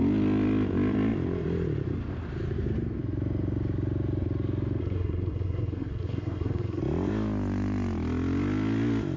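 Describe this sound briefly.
Honda TRX450R quad's single-cylinder four-stroke engine under riding load, its pitch rising and falling again and again as it revs.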